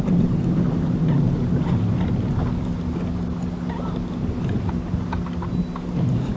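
Wind buffeting the microphone with a low rumble, over a steady low electric hum from the boat's bow-mounted trolling motor.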